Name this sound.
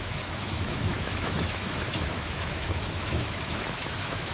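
rain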